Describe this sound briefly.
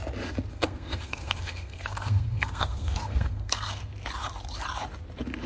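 Freezer frost being bitten and chewed close to the microphone: dense, irregular crunching, over a steady low hum.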